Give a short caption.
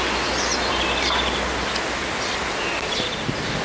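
Small birds chirping in short high calls throughout.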